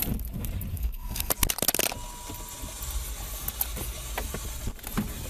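Rattling and knocking of a dashcam shaken loose inside a car just after a collision, over a low rumble, with a loud cluster of knocks and clatter about one and a half seconds in.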